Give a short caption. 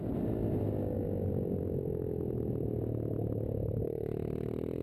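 Rieju Marathon 125 AC's air-cooled single-cylinder four-stroke engine running through an open exhaust as the bike is ridden. Its pitch climbs and falls again and again as it accelerates and eases off.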